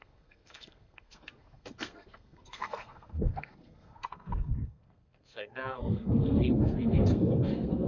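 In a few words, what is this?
wind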